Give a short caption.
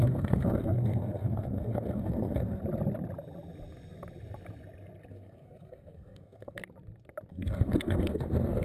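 Scuba diver exhaling through a regulator underwater.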